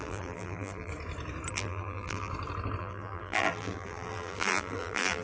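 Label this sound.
pressure leak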